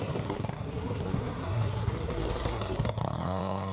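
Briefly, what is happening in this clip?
Enduro motorcycle engine revving up and down again and again, its pitch rising and falling as the bike is ridden slowly over rough forest ground.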